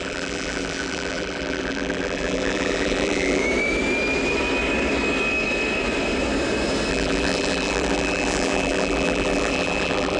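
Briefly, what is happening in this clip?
Airbus A320's CFM56 jet engines spooling up to takeoff thrust.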